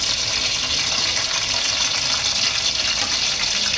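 Whole spices (cinnamon sticks, star anise, black peppercorns, cardamom and cloves) sizzling in hot oil as they are tipped in: a steady hiss.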